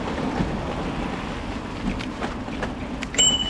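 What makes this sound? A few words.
road traffic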